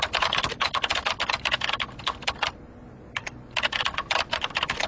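Fast typing on a computer keyboard: a rapid run of key clicks for a little over two seconds, a short pause broken by a couple of single keystrokes, then another quick run of clicks.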